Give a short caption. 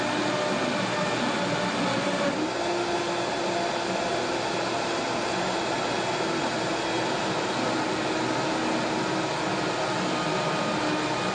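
Countertop blender running at high power, blending frozen peas and cashews with water into a soup.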